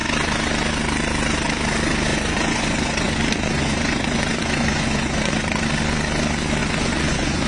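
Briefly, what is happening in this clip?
Helicopter hovering at close range, its rotor and engine running loud and steady with an even low drone.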